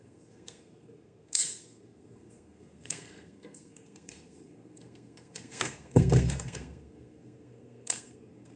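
Scattered sharp clicks and knocks from things being handled close to the phone's microphone, with a heavier thump about six seconds in, over a faint steady hum.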